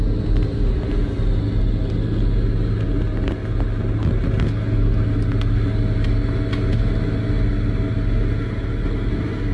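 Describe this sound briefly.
Diesel engine of a Cat wheel loader running with a steady low drone as the machine clears snow from a street.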